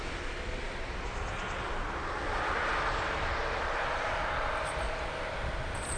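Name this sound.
traffic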